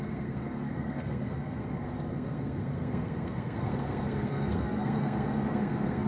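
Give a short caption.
Detroit Diesel Series 60 diesel engine of a 2002 MCI D4500 coach heard from on board while the bus drives, a steady running drone whose pitch rises and falls several times, as under acceleration and gear changes.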